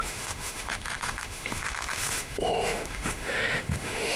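Fingers prying apart a slit in lawn turf: faint tearing and crackling of grass roots and soil, with scattered small clicks.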